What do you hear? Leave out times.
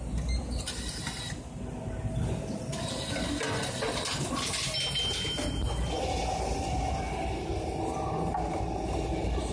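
Reverse vending machine taking in an empty plastic bottle: a click and a short high beep.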